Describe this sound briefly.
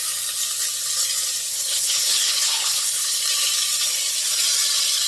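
Cubes of raw beef sizzling as they go into a hot stainless steel pot greased with cooking spray.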